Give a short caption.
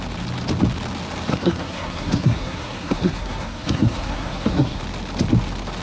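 Heavy rain pelting a car, heard from inside the cabin.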